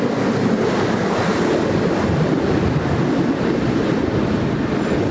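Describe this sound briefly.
Metro train pulling into a station and braking: a loud, steady rumble of wheels and motors with a whine that falls slowly in pitch as the train slows.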